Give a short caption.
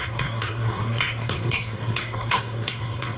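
A metal spoon beating raw eggs with chopped spring onion in a ceramic bowl.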